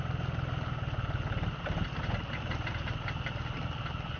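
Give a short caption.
Small four-wheel tractor's engine running steadily.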